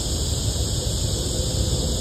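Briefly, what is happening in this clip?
A steady, dense insect chorus, high-pitched and unbroken, over a low rumble.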